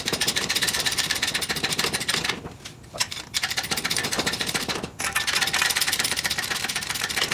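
Hand-pumped hydraulic bottle jack on a pipe bender being worked to bend aluminum pipe, with a fast, steady clicking that breaks off briefly about two and a half seconds in and again about four and a half seconds in.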